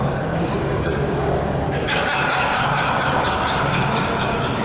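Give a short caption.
Background voices of people talking in a large gymnasium hall.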